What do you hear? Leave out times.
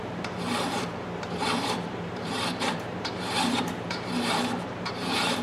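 Flat hand file rasping across the bent steel claw of a 22 oz Bostich hammer clamped in a vise, in a steady rhythm of push strokes, to clean up the damaged claw tip. A steady low hum runs underneath.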